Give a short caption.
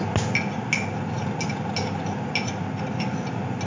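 A metal fork clinking against a ceramic bowl while stirring grated cheese into beaten eggs.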